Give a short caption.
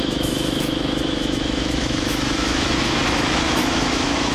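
Steady driving noise from a moving road vehicle: engine hum and road noise with no pauses.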